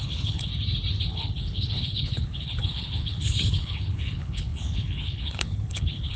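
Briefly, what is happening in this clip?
Forest ambience: a steady, high-pitched insect drone over a low rumble, with scattered faint clicks.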